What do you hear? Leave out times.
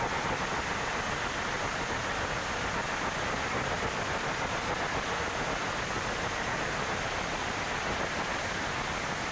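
Suzuki Raider 150 motorcycle exhaust crackling and backfiring in rapid, continuous pops while the engine is held at high revs, shooting flame from the pipe.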